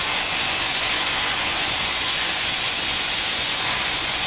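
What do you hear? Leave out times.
CNC oxy-fuel cutting torch: a steady hum of several fixed tones.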